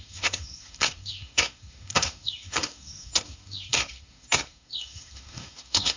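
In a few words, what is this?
chopping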